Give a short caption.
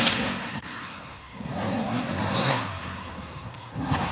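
2021 Beta 300 RR two-stroke enduro motorcycle being ridden hard off-road, its engine revving up and down over and over. The sound breaks off abruptly several times.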